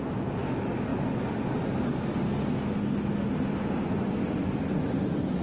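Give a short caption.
Fire engines' diesel engines in a slow procession passing one after another: a steady engine drone without sirens.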